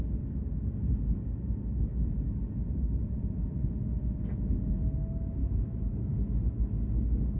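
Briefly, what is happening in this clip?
V/Line VLocity diesel railcar running, heard from the driver's cab as a steady low rumble.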